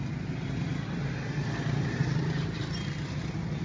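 Steady low hum of motor traffic.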